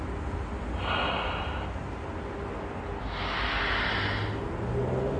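Low steady rumble of a car on the road, with two breathy exhalations over it: one about half a second in, and a longer one a little past the middle.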